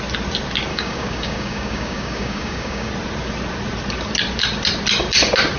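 Mouth smacks and chewing while tasting a freshly blended blackberry drink with seeds and pulp in it. A few faint clicks near the start, then a fast run of sharper smacks, about four a second and growing louder, over the last second and a half.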